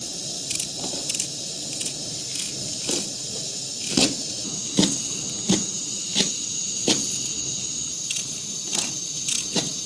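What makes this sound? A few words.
knife chopping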